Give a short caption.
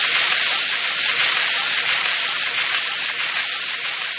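Radio static.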